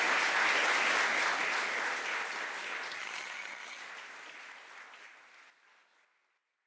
Alghero Sassari, Italy - An Evening at the Hotel San Francesco
After a night out we returned to our hotel and found a classical recital taking place in the courtyard of our hotel.